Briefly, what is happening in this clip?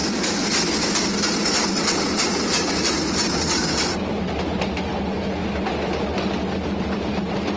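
A passenger train running steadily along the track, with the wheels clattering over the rail joints.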